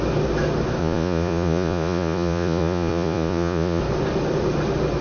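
Air-conditioning unit's fan running with a steady, even hum and whir.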